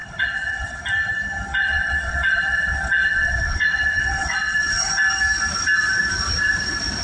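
Norfolk Southern diesel freight train passing close by, a low rumble throughout. A ringing tone repeats about every two-thirds of a second through the first half, and a high steady squeal comes in about four and a half seconds in.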